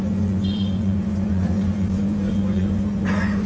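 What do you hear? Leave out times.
A steady low hum throughout.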